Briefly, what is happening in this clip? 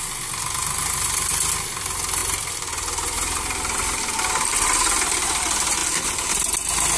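Sonalika DI 47 RX tractor's diesel engine running under load as it pulls a rotavator through the soil.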